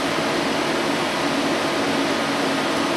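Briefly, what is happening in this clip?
Steady rushing noise of machinery running, with a faint low hum underneath.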